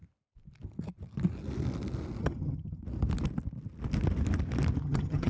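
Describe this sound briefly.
Plastic bag of pumpkin seeds crinkled and shaken right against a microphone, the seeds rattling inside over a heavy rumble of handling noise.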